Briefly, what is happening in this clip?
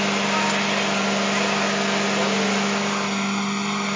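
The giant robot's power unit running steadily: its LS3 Corvette V8 engine driving the hydraulic pumps that keep the system under pressure, a loud constant machine hum with a strong steady tone.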